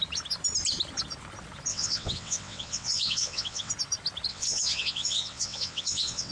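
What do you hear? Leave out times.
European goldfinch singing: a fast run of twittering notes and buzzy trills, with a few short pauses.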